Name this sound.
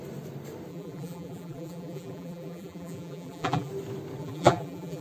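objects set down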